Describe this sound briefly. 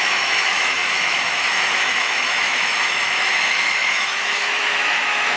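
Handheld circular saw cutting 6 mm steel plate, a steady whine over a harsh grinding hiss.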